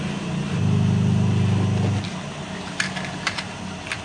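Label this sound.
lighter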